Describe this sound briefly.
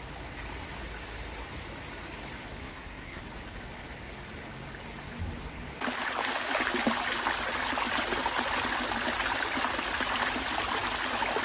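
Steady rushing of running water, like a small stream. It changes level abruptly several times.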